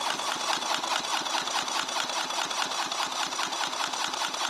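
Polaris 1200 three-cylinder two-stroke engine being cranked over by its electric starter with the spark plugs out, a fast, even chugging of compression strokes over the starter's whine. This is a compression test of the center cylinder, which comes up to about 150 PSI.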